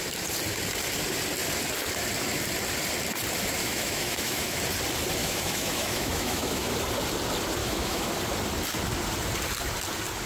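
Mountain stream running steadily, with scattered sharp crackles of footsteps on dry leaf litter and twigs.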